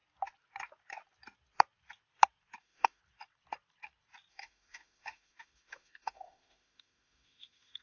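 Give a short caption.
Wooden pestle pounding in a mortar.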